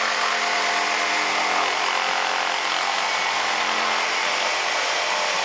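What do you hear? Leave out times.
Corded reciprocating saw cutting through a large PVC pipe: the motor runs steadily at speed with a constant high whine while the blade rasps through the plastic.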